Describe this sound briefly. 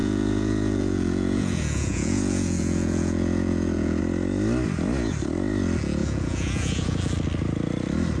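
Dirt bike engine under hard riding on a motocross track, its pitch rising and falling again and again as the throttle is opened and rolled off through the corners and straights.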